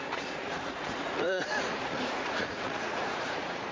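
Steady roadside street noise from passing traffic, with a short laugh about one and a half seconds in.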